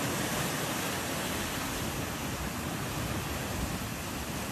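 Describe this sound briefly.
Heavy surf breaking and washing over a rocky shoreline, a rough sea stirred up by Hurricane Idalia, with wind buffeting the microphone.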